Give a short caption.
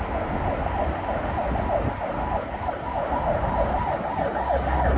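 Busy street traffic with a Hyundai city bus pulling in to the stop.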